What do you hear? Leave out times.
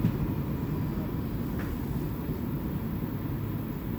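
Inside a Montreal metro Azur rubber-tyred train car running between stations: a steady low rumble.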